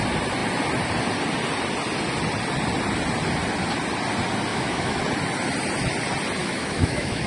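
Fast mountain river running in white-water rapids, a steady rushing. A brief knock sounds near the end.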